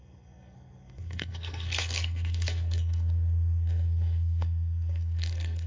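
Footsteps crunching and crackling over broken boards, plaster and rubble, with a loud steady low rumble underneath that starts suddenly about a second in.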